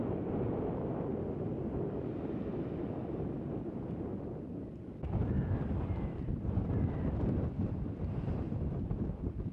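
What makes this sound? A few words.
wind and waves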